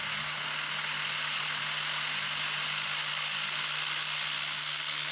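Steady hiss of breath blown through a straw onto a spinning cluster of four plastic hurricane balls on a mirror, speeding up their spin. It builds over the first second and cuts off suddenly near the end.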